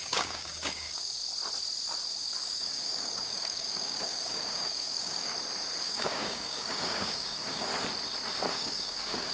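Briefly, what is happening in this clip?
Steady, high-pitched chorus of insects chirping.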